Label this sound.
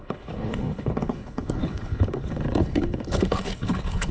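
tackle box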